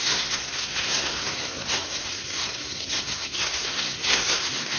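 Thin disposable plastic gloves crinkling softly as hands press and shape a rice ball.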